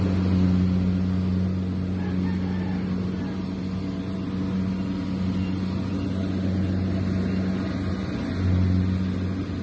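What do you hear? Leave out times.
Tracked rice combine harvester at work: its engine runs steadily with a low, even hum over a broad mechanical noise, swelling and easing a little now and then.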